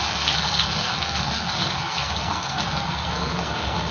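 Diamond-cut pieces of chana dal cake (dhoka) sizzling and crackling steadily as they deep-fry in hot oil in a kadai, with a low steady hum underneath.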